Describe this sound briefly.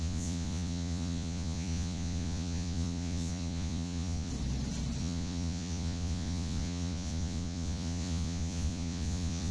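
Steady road noise inside a moving vehicle on a highway in heavy rain: a deep low rumble from the engine and tyres, with an even hiss from the wet road and rain.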